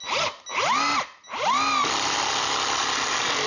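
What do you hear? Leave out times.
Cordless drill driving a 5½-inch structural screw into a wooden 4x4: several short trigger pulls in which the motor whines up and back down.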